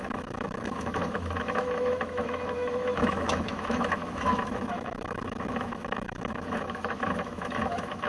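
Wacker Neuson 28Z3 mini excavator's diesel engine running while its hydraulic breaker hammers concrete, a steady engine drone under a dense rattle of rapid blows.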